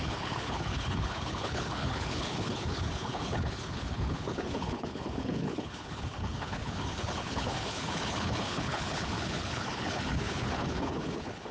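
Passenger train running at speed, heard from on board: a steady rumble and clickety-clack of the coaches' wheels on the track.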